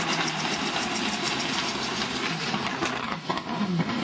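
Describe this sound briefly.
Citroën C4 WRC rally car's turbocharged four-cylinder engine being driven hard, its pitch climbing through the revs and dropping sharply at the gear changes.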